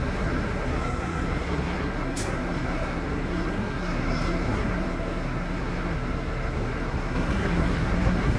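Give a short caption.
Steady engine and road noise from inside a moving city bus cabin, with the engine note shifting a few times as the bus changes speed.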